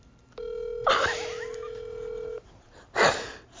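Phone ringback tone over a phone's speakerphone: one steady ring about two seconds long, starting about half a second in, while the call waits to be answered. A loud, sudden gasp cuts across it about a second in, and another sharp burst of breath comes near the end.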